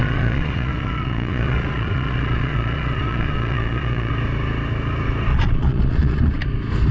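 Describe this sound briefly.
Suzuki KingQuad 750 ATV engine running, its pitch rising and falling with the throttle.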